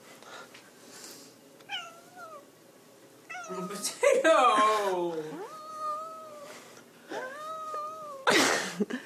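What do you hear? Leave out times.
A domestic cat meowing repeatedly, about five meows, some short and some drawn out with a falling pitch.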